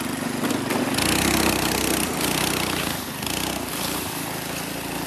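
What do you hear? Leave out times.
Homemade snowdog track sled's 212cc Pro Point single-cylinder engine running hard as the machine pushes through deep snow.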